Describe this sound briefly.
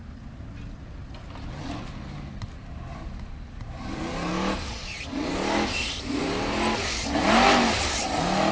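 Formula Offroad buggy's engine revving hard in repeated surges as it claws up a steep loose dirt climb.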